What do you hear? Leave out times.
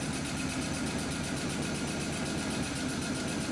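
Honda 5.5 hp single-cylinder four-stroke engine running steadily on an HHO, rubbing-alcohol and compressed-air feed.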